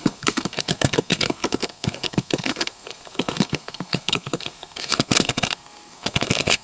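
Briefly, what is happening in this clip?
Computer keyboard typing.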